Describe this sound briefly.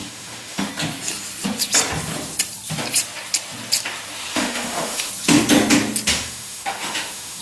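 Metal spoon clinking and scraping against a soup bowl at irregular moments, with some sloshing of broth.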